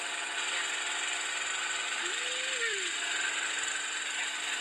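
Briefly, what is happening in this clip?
Loud, steady running noise of a fishing boat's machinery, a constant mechanical drone that does not let up.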